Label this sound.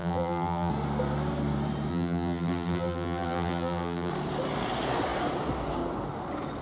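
road vehicles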